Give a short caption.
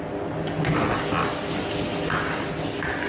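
Wooden chopsticks stirring noodles and clicking and scraping against a ceramic bowl in irregular taps, with chewing sounds, over a steady low hum.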